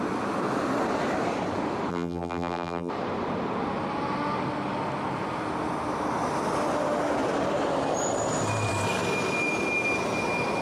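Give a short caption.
Transit buses and traffic going by.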